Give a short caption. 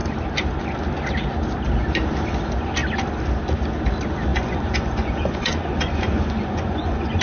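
Jumbo wild-type Coturnix quail, very quiet: soft short chirps and scattered small clicks as they peck and move about.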